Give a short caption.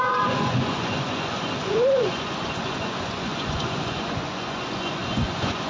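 Heavy rain pouring steadily.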